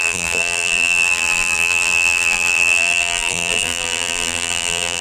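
Electric hand mixer running steadily with a high motor whine, its beaters creaming softened butter in a plastic bowl, with a few short clicks of the beaters against the bowl.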